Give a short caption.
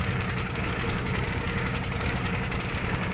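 Wooden fishing boat's engine running steadily as the boat travels at sea, a fast even chugging under a rush of water along the hull.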